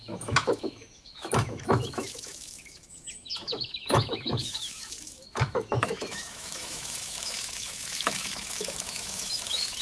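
Miniature DIY hand pump's lever being worked, clicking with each stroke and squeaking once, then water splashing from its tube into a small plastic pool as a steady stream from about halfway on.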